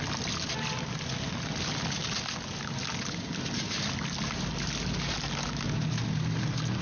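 Wet sand-cement clumps with embedded shell or gravel bits being crumbled by hand into a basin of water: a dense, continuous run of gritty crackles and splashes as the pieces break apart and drop in.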